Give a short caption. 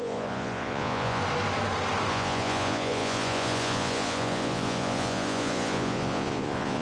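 A pack of hobby stock race cars running at race speed on a dirt oval, their engines blending into a loud, steady drone.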